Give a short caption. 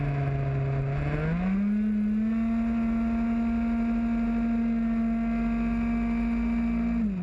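A 50cc two-stroke racing scooter engine at full race pace, recorded onboard: the note holds high and steady on the straights and drops away through the corners.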